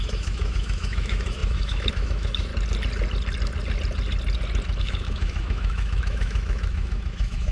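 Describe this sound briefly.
Diesel trickling from a measuring jug into a tractor's external test fuel container, topping it back up to measure fuel used, over the steady idle of a New Holland 3630 Plus three-cylinder turbo diesel engine.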